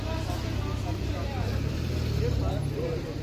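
A motor vehicle's engine running close by, with a steady low rumble that is loudest about one and a half to two and a half seconds in, among the talk of people on the street.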